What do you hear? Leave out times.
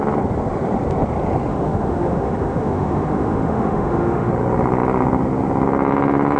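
Motorcycle engine and road noise picked up by a camera mounted on the bike while riding through city traffic.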